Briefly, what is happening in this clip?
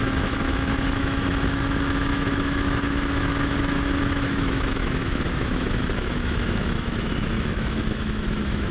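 BMW S1000XR inline-four engine at freeway cruising speed, heard over heavy wind and road noise.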